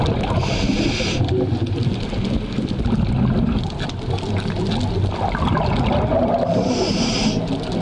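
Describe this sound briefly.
Scuba diver breathing through a regulator underwater.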